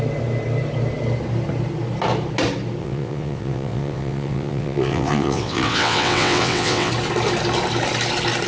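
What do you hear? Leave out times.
Toilet being flushed.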